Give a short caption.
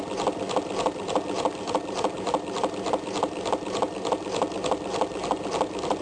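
Tea-light-powered Meccano Stirling engine running steadily.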